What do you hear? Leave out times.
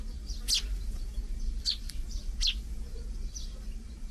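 Eurasian tree sparrows giving short, sharp, high chirps, about eight single notes spaced irregularly.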